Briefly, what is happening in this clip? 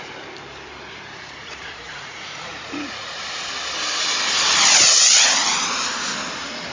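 A radio-controlled model jet takes off down the runway and climbs away.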